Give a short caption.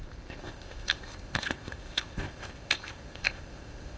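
Chewing and wet mouth sounds of a person eating a spoonful of food.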